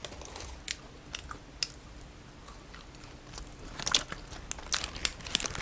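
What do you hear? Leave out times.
Close-miked eating sounds of a Burger King red crab Whopper.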